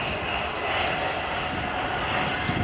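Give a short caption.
Turbofan jet engines of landing aircraft: a steady engine noise with several high whining tones that slowly fall in pitch, over wind rumble on the microphone.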